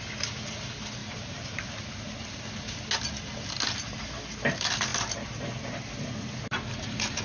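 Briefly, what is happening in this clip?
Green peas being shelled by hand, the pods cracking open and the peas clinking and rattling into a stainless-steel bowl in irregular bursts of small clicks.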